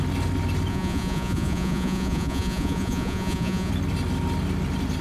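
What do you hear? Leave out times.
Cub Cadet 2084 garden tractor's engine running steadily under mowing load, driving a 60-inch Haban mower deck, heard from the driver's seat.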